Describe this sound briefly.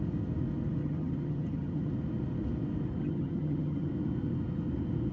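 Steady cabin noise of a Boeing 737 MAX 8 climbing after takeoff, heard from a window seat over the wing: the dense low rumble of its CFM LEAP-1B engines and the airflow, with a faint steady hum.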